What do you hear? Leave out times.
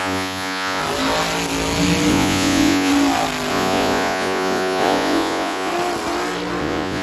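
Engines of burnout cars and trucks held at high revs while their rear tyres spin and smoke, the revs swelling and dropping.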